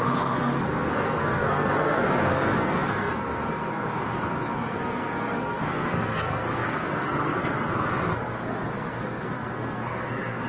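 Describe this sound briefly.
City street ambience: a steady hum of road traffic.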